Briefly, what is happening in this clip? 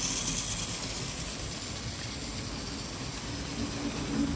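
Model train locomotives running round the layout: a steady whirr and hiss of their small electric motors and wheels on the rails, swelling louder a few times as a train passes close.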